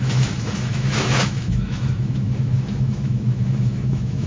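Packaging rustling as a T-shirt is unwrapped and pulled out, with one louder rustle a little over a second in, over a steady low hum.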